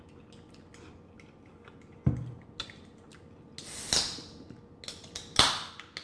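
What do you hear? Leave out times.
Handling noises at a table: faint clicks.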